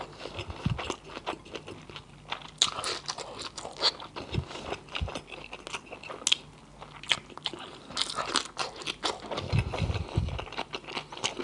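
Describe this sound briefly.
Close-miked eating sounds: a man biting and chewing boiled vegetables and rice, with many irregular crunches and wet mouth clicks.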